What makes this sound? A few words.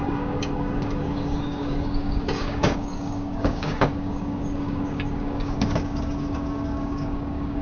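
siren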